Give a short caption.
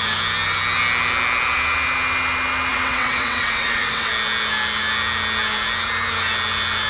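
Dremel rotary tool spinning a buffing pad loaded with rubbing compound, polishing the bolt-lug shelves inside a Savage rifle action. It gives a steady high whine whose pitch sags and recovers a little as the pad is pressed in.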